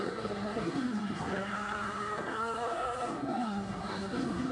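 A BMW 3 Series drift car's engine revving up and down, its pitch rising and falling again and again, with tyres squealing as it slides.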